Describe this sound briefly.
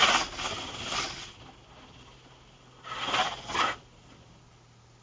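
High-pressure car wash water jets hitting the car's windshield and body in three hissing bursts.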